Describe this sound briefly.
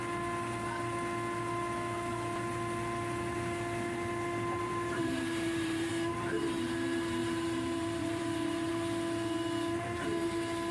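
Deck machinery on a fishing boat during tuna unloading, running with a steady whine of several tones that wavers in pitch now and then.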